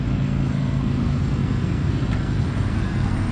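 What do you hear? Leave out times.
Heavy diesel truck traffic. A truck passes close with a loud rush of tyre and road noise.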